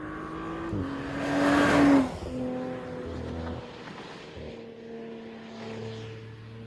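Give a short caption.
Audi RS 4 Avant Competition Plus's twin-turbo V6 with the RS sports exhaust plus, driven hard on a circuit: the engine note climbs in pitch and drops sharply at each upshift.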